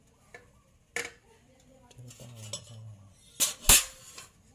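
Sharp metallic clinks and clatter of a metal hand tool and loose components being handled on a workbench, a few separate knocks with the loudest about four seconds in. A faint murmur of a voice comes in the middle.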